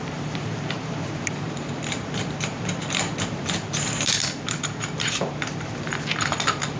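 Quick runs of light clicks and taps from gloved hands handling a clear acrylic clamping plate and its steel bolts, in two bursts in the middle, over a steady low hum.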